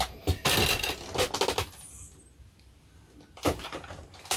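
A boxed blind being handled: a quick run of small knocks and rustles from the cardboard packaging for about two seconds, a pause, then a couple more knocks near the end.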